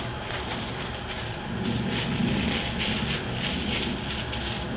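Plastic cling wrap crinkling faintly as it is pressed and twisted by hand around a soft cheese ball, with small irregular crackles, busiest about two seconds in.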